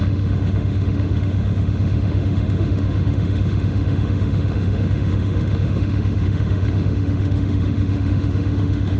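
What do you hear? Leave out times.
The engine of a 1979 Case 580C backhoe loader running steadily near idle while the backhoe arm is worked on its hydraulics.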